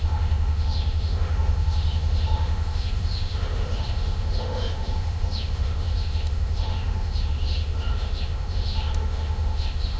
Tempelhofer Feld, Berlin, Deutschland - early summer ambience
light breeze, noon churchbells in the distance, hum of some machines
(Sony PCM D50, Primo EM172)